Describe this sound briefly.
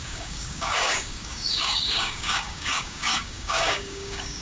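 Spoon scraping and pressing ground flaxseed pulp in a small mesh tea strainer over a cup, straining flaxseed water.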